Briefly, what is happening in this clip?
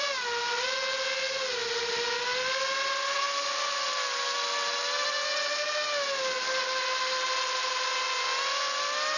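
Quadcopter's four brushless motors and propellers whining in flight, the pitch rising and falling constantly with throttle changes.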